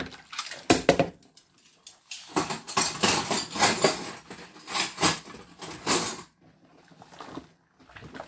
Washing up, rinsing, draining.